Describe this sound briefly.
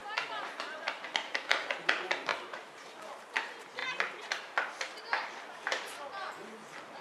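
Indistinct talking of nearby spectators, mixed with frequent short, sharp clicks and knocks.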